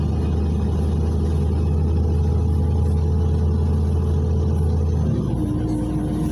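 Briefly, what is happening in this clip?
Natural-gas engine of a LiAZ 5292.67 city bus (Weichai WP7NG280E51) running under way, heard from inside the passenger cabin as a steady low hum with road noise.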